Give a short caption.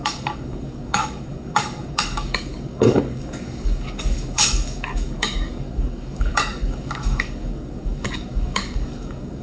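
Cutlery clicking and scraping on a plate during a meal: scattered, irregular clicks.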